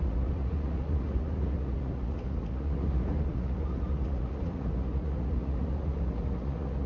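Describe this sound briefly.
1-ton refrigerated box truck cruising on a highway: steady engine and tyre rumble.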